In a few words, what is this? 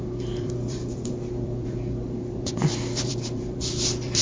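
rustling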